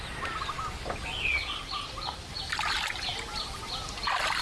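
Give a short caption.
Water splashing and sloshing around a person wading in a pond and lifting rocks out of it, in irregular bursts, with birds calling in the background.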